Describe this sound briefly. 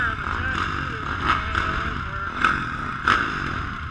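Several dirt-bike engines running together on a motocross start line, idling with pitch rising and falling now and then as throttles are blipped, with voices talking around them.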